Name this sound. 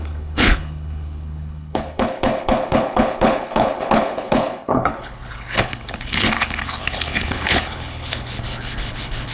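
rubbing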